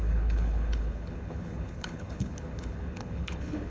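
Small, irregular plastic clicks and handling noise from a Hasbro Battle Blade Bumblebee Deluxe Class Transformers figure as its doors are worked open by hand, with a low rumble of handling in about the first second.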